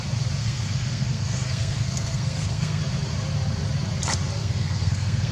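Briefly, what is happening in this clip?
Steady low rumble of a running engine.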